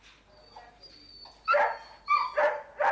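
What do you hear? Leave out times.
Caged dogs barking in repeated volleys of quick barks, with pauses between volleys.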